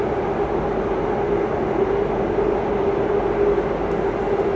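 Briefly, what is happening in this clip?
Singapore MRT train running, heard from inside the passenger carriage: a loud, steady rumble of running noise.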